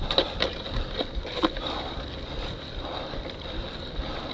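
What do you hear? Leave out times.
Cyclocross bike's tyres rolling and grinding through deep sand, a steady low rumble with a few sharp clicks and rattles from the bike.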